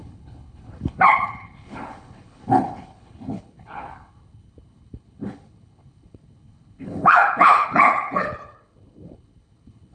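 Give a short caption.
Five-month-old Shih Tzu puppy barking: short barks, some single and some in quick runs of two to four.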